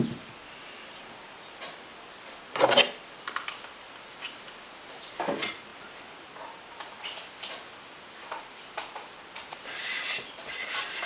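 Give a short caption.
Painting materials being handled: scattered light taps and knocks, and a hand rubbing across a round wooden panel.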